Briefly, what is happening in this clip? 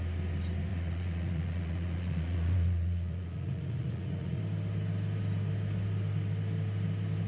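A farm vehicle's engine running with a steady low drone, heard from inside the closed cab.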